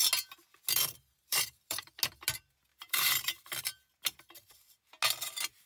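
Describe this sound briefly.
Cast-iron wood-stove parts (grate, hob plate and its rings) clinking and knocking against each other and the brickwork as they are handled and set in place.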